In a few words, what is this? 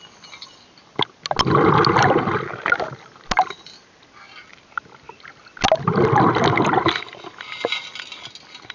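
water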